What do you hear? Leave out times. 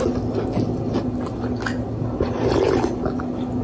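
Close-up eating sounds of boiled pork hock and vegetables eaten by hand: wet chewing and biting with mouth clicks and smacks, and a few louder bites scattered through. A faint steady hum runs underneath.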